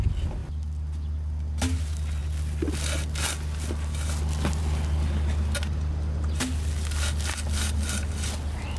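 A steady low hum starts about half a second in, with scattered sharp knocks and crackling over it.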